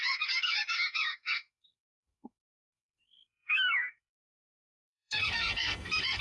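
Recorded call of a white-browed crake played as a bird lure: a fast chattering series of squeaky notes that breaks off after about a second and a half. A single loud downward-gliding call comes near the middle, then the chatter starts again about two-thirds of the way through with a faint hiss under it.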